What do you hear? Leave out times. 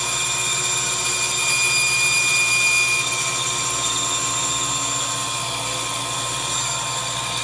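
Bandsaw running with its blade cutting a curve through thick laminated plywood: a steady whine over an even hum.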